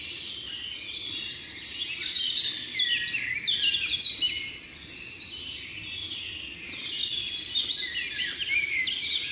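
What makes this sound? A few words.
birds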